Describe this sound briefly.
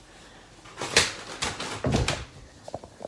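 Handling noise from a phone camera being moved about: rubbing and small clicks.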